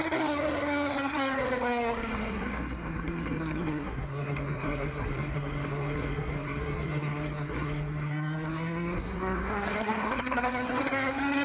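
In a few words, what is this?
motorcycle engine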